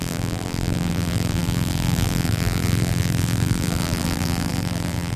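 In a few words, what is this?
engine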